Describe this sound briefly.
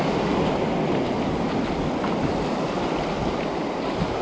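Small waves washing up onto a sandy beach, the wash swelling and easing, with wind buffeting the microphone.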